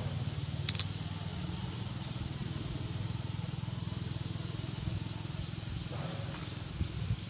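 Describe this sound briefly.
Steady, high-pitched insect chorus droning without a break, over a faint low rumble.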